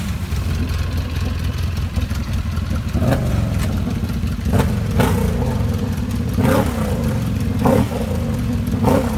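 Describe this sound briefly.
Off-road ATV engine running and revving up several times.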